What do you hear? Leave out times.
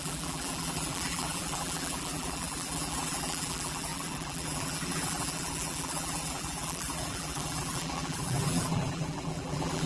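Home-built vertical bandsaw mill ripping a teak beam: a steady hiss of the band blade cutting wood over the constant drone of the machine's drive.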